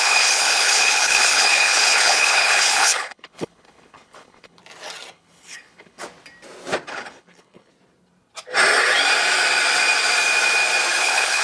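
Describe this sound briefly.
Knocks and clatter of an oak beam being set up on a sliding mitre saw.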